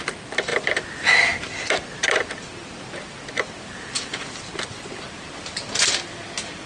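Small screwdriver clicking and scraping in the screws of a plastic terminal block while the wires of a new power cable are fastened: irregular light ticks and short scrapes, with two sharper clicks a little after one and a half seconds in.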